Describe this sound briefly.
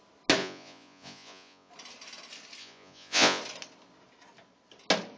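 A metal toaster oven clanking as a cat paws and pries at it to get it open.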